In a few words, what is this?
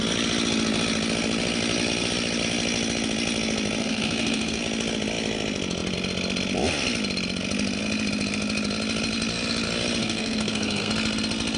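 chainsaw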